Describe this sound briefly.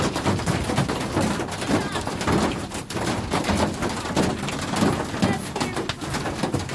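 Hail hitting a school bus's metal roof and windows, heard from inside the cabin: a loud, continuous clatter of countless hard impacts.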